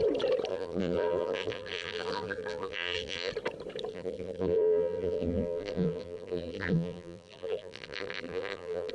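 Underwater sound through a camera's waterproof housing: a muffled steady hum with bubbling and gurgles, and many sharp clicks and knocks from hands and gear handled right against the camera.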